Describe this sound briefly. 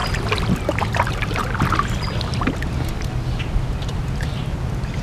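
Kayak paddle strokes.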